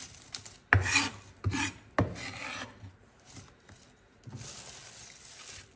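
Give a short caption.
Kitchen knife chopping snow peas on a bamboo cutting board.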